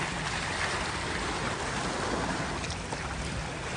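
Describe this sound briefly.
Storm-driven sea waves surging and splashing over a broken wooden jetty and shoreline rocks, with wind buffeting the microphone as a low rumble.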